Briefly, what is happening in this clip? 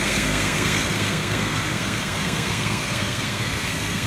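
A QantasLink Dash 8-300's twin turboprop engines and propellers running steadily as the aircraft taxis, a continuous propeller drone.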